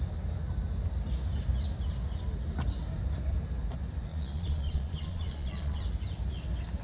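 Small birds chirping in quick, repeated high notes, thickest through the middle of the stretch, over a steady low rumble, with one sharp click about two and a half seconds in.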